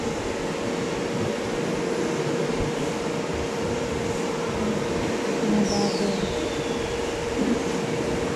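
Steady factory-floor background noise of machinery and ventilation running, with a constant mid-pitched hum. A short falling squeal sounds about five and a half seconds in.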